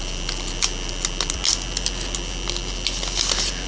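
Magic: The Gathering cards and their foil booster wrapper being handled, with a few soft clicks and rustles as the cards are slid out of the pack. The loudest tap comes about one and a half seconds in, over a faint steady high whine.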